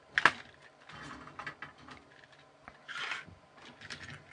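Small plastic clicks, taps and scrapes from a stripped toy car chassis and its circuit board being handled, with one sharp click about half a second in and two short scratchy rattles later.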